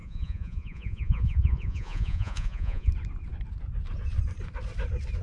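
A dog panting close by, while a bird sings a quick run of short falling notes in the first two seconds, over a low rumble.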